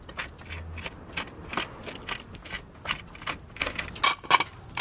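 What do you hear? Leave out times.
Metal clicks, scrapes and clanks from a steel hydraulic floor jack being set under a car and its handle pumped to lift it, with a few louder metal knocks.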